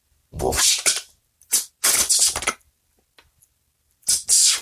2 of 3 insectoid talking sounds I did on my phone after watching a half decent sci-fi anime with insectoids in it but didn't have a good enough talking sequence imho. •√π¶∆°¥
bug, clicking, creature, fx, gabber, insect, Insectoid, monster, mutant, sci-fi, space, weird